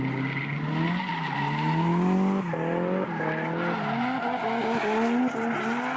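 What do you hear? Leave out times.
Drift cars sliding through corners, their engines revving up and dropping back again and again as the drivers work the throttle, with tyres squealing and screeching under the slide.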